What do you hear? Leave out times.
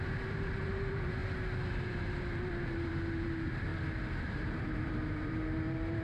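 2012 Kawasaki ZX-6R inline-four engine breathing through an M4 Tech 1 aftermarket exhaust, cruising at part throttle. Its pitch drifts slowly up and down with road speed, with a few brief flicks, over a steady rush of wind noise.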